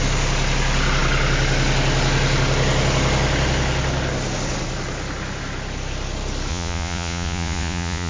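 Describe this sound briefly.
Belt-driven grain thresher running behind a diesel tractor engine: a steady low engine hum under the loud rushing noise of the threshing drum.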